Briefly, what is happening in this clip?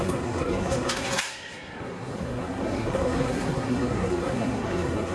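2008 VW GTI 2.0T turbocharged four-cylinder engine running steadily through a 3-inch Magnaflow cat-back exhaust with no resonator, a constant hum over a low drone.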